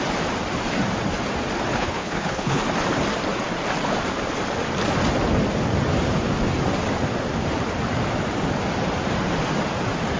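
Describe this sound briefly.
Ocean surf.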